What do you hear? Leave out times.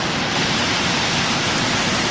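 Steady rain falling on a wet concrete sidewalk and railing, an even hiss of splashing drops, with a few brief ticks.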